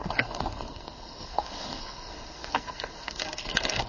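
Quick footsteps over dry leaf litter and twigs, with brush and branches rustling against clothing and gear. There are irregular snaps and knocks, the sharpest just after the start, and a louder spell of rustling near the end.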